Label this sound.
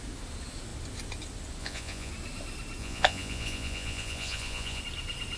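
canteen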